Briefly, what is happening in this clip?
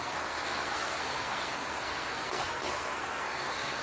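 Outdoor park ambience: a steady rushing background noise with small birds chirping high over it in short, repeated calls.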